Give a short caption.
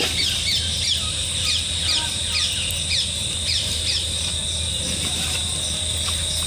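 Steady high-pitched insect chirring.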